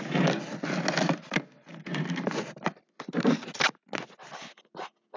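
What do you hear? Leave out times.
Rasping scrubbing strokes, as rust is scrubbed off an old hammer's metal.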